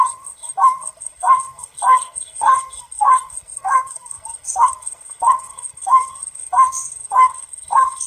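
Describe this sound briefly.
White-breasted waterhen calling.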